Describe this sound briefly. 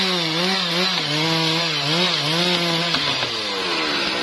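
Large Stihl two-stroke chainsaw cutting into a hardwood trunk at high revs, its engine note dipping and rising as the chain bites under load.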